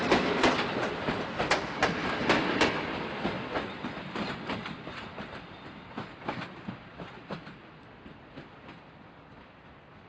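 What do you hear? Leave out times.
CFR class 60 diesel-electric locomotive, with its Sulzer 12-cylinder engine, pulling a passenger train away under power: the engine is loud as it passes close.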